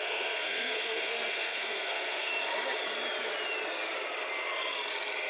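Electric hydraulic pump of a 1:14.5 Wedico Volvo F12 radio-controlled dump truck running with a steady, drill-like whine as it holds the tipper bed raised to dump sand.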